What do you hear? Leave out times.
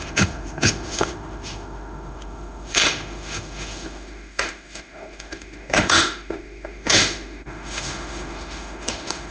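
Sharp clicks and taps from handling the small parts of a rusty scale-model VW T1 bus.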